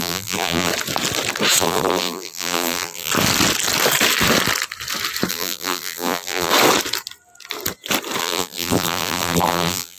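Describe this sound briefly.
Plastic parcel packaging being torn open and crumpled by hand.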